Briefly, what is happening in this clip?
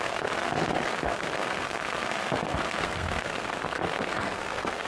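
Aerial daytime fireworks crackling: a dense, continuous run of small sharp firecracker reports.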